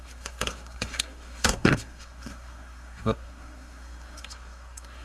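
A scattering of short, sharp clicks and taps from small parts and wires being handled and connected at a workbench, the loudest a quick double click about one and a half seconds in. A steady low hum runs underneath.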